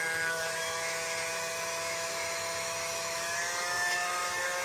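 Blower fan of a cheap hot air rework gun running: a steady motor whine with several pitches over the hiss of air from the nozzle, the whine edging slightly up in pitch a little past halfway.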